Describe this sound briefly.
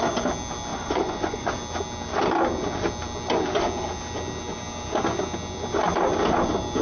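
Pliers and spade wire connectors clicking and scraping against the terminals of an air-conditioner capacitor as loose connections are tightened.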